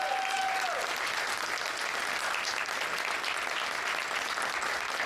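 Audience applauding steadily, many hands clapping, with one voice's long held cheer that ends about a second in.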